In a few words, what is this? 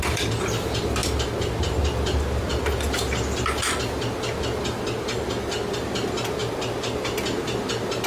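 ticking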